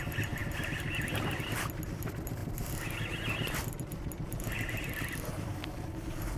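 Fishing reel whirring in three short bursts as a hooked fish is played on a hard-bent rod, over a steady low rumble of wind and water.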